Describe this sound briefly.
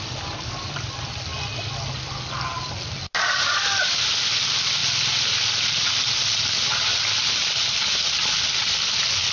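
Battered chicken pieces deep-frying in a wok of hot oil.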